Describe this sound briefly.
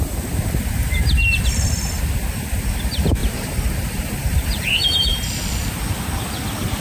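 Birds chirping with short rising calls and rapid high trills, over a steady outdoor background with insects. Scattered clicks and knocks of handling things break in.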